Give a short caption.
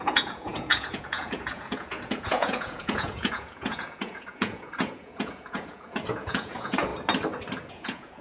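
Champagne bottling line machinery running.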